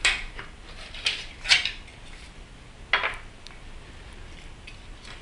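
Sheet-metal cover of a Heathkit photo timer being handled and lifted off its chassis: a few light metallic clicks and scrapes, the sharpest one just past three seconds in.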